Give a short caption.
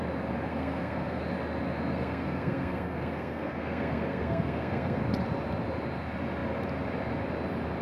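Steady background rumble with a faint, even hum under it and a few faint ticks.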